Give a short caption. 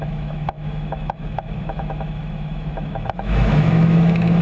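Light aircraft engine and propeller running at low taxi power.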